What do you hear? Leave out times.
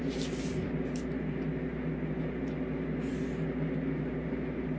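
Pencil drawn along a ruler on drawing paper: several short scratchy strokes over a steady low room hum.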